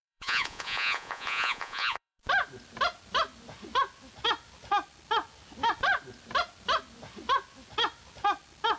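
Animal calls: a short burst of dense chattering, then a steady run of about seventeen brief honking calls, roughly two and a half a second, that stops abruptly.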